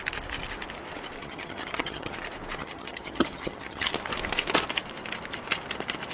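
Parmesan being grated by hand on a small metal grater: a run of quick, uneven scraping strokes, with a couple of sharper clicks midway.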